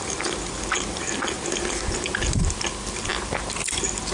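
Close-miked chewing of fried fast food: soft crunches and wet mouth clicks scattered irregularly, with a single low thump about two and a half seconds in.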